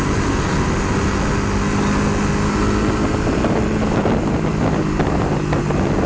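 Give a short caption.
Motorbike engine running while riding.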